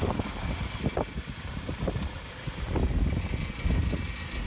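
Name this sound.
car engine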